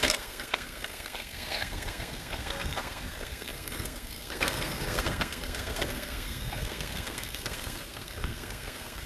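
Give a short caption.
Mountain bike (a Specialized Enduro Elite 29) riding fast down a dry dirt and gravel singletrack: knobby tyres crunching and skittering over loose dirt, with a steady stream of rattles and knocks from the bike over roots and rocks.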